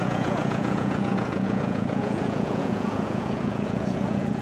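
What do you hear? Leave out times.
Classic cars driving slowly past one after another, engines running, with spectators chatting.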